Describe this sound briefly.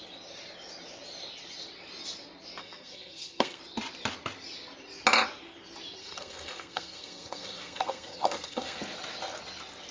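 Soaked seed mix being stirred and handled in vinegar water in bowls, with a wet rustle and scattered clinks and knocks of the containers.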